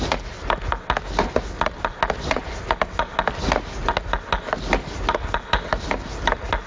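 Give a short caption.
Hockey stick blade tapping a puck back and forth on ice while stickhandling.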